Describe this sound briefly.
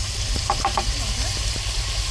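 Pieces of chicken fillet sizzling steadily in a hot wok.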